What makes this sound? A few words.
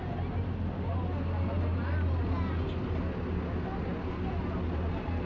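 bus engine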